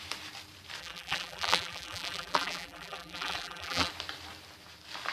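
Yellow padded paper mailer envelope being torn and handled open, the paper crinkling and rustling irregularly with a few sharper crackles.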